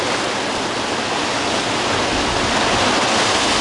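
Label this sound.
sea waves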